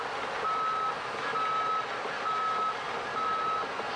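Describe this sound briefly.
Shantui DH17 crawler bulldozer running with its reverse alarm sounding: a steady train of evenly spaced single-pitch beeps over the continuous noise of the diesel engine and tracks.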